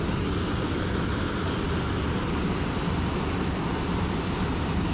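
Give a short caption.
Steady rushing of a mountain stream's flowing water.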